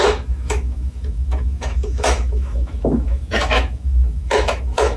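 Irregular clicks and clacks of metal beaters being pushed into a hand mixer, taking several tries to snap in.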